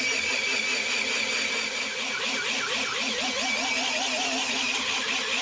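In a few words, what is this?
power drill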